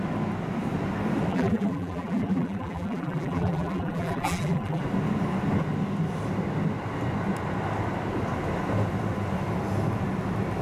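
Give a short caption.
Electric commuter train heard from inside the passenger car while running between stations: a steady rumble of wheels on rail.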